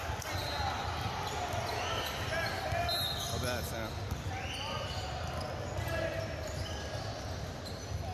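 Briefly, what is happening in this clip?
Basketball being dribbled on a hardwood court in a large, echoing gym, with players' voices calling out.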